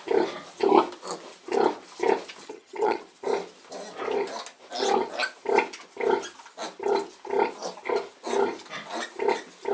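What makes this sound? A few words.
pig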